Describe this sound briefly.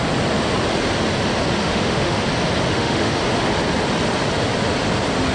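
Steady rush of Niagara Falls' falling water, an even, unbroken noise.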